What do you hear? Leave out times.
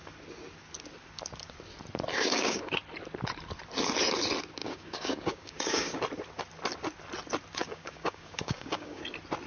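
Close-miked eating of rice soup and aged kimchi: steady chewing and wet mouth noises, with several louder short bursts of biting and slurping spread through.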